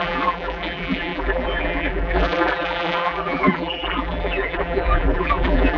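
Birds calling in short chirps over a steady rushing noise.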